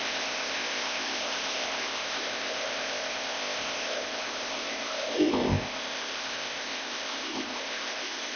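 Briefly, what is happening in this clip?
Electrolux vacuum cleaner running steadily.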